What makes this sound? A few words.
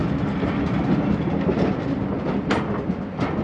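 train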